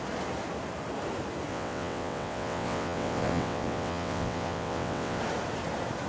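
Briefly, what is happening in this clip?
Long freight train of autorack cars rolling past on the rails: a steady rushing noise of wheels and cars with no distinct clanks or horn.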